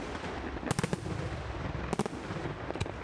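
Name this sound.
fireworks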